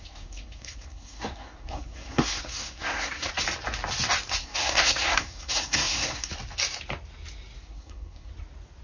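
Handling noise: rustling and small clicks in irregular crackly bursts, busiest in the middle, then quieter. This is the sound of the last bacon-wrapped sausage being taken out and put in with the rest.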